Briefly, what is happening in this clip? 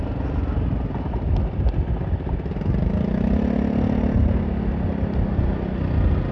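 Rusi RFi175 scooter underway on a winding road: its engine runs under steady wind rumble on the microphone.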